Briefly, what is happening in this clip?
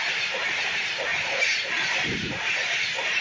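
Express train's passenger coaches passing close at speed: a loud, steady rush of wheel-on-rail noise and wind with rapid clattering from the wheels.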